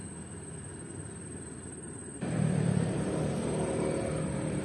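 A low, steady background rumble with a faint hum in it, which steps up in level about two and a half seconds in. A constant thin high-pitched whine runs over it.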